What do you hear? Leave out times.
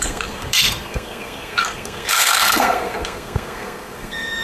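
A socket ratchet clicking in three short runs.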